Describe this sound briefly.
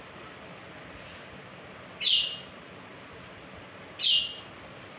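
Pet budgerigar giving single sharp chirps, each falling quickly in pitch.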